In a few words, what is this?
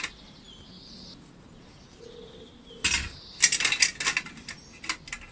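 cordless drill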